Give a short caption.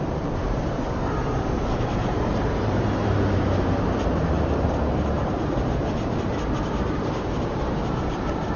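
City street traffic: a steady rumble of passing vehicles.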